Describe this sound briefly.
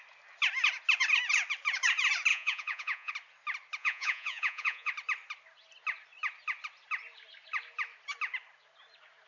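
Western jackdaws calling.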